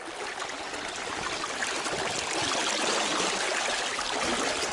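Fast, shallow river water rushing and splashing close to the microphone, growing louder and more splashy from about halfway through.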